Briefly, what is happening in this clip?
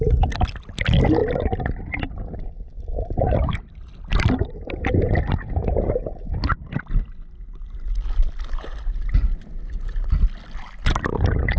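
Sea water gurgling and sloshing, with irregular splashes and knocks.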